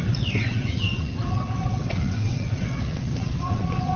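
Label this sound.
chicken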